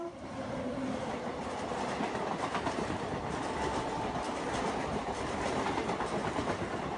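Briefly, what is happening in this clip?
Passenger train passing at speed.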